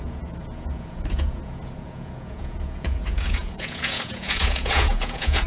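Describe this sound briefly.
Trading cards flicked through in the hands with small clicks.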